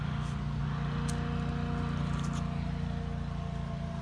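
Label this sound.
motor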